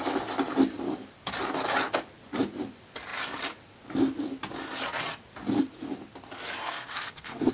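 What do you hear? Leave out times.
Toilet brush scrubbing the inside of a porcelain toilet bowl through foamy cleaner suds and water.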